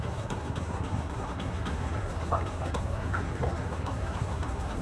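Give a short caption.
A spoon beating yoghurt into milk in a steel bowl, with a few faint clinks, over a steady low hum.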